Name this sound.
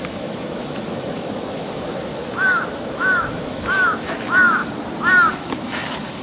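crow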